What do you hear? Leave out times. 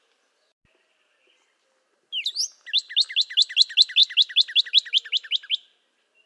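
Northern cardinal singing a repeated phrase.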